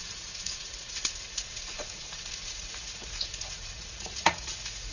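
Ground urad dal paste and cumin seeds frying in hot oil on a nonstick tawa: a steady sizzle with scattered small crackles, and one sharp click about four and a half seconds in.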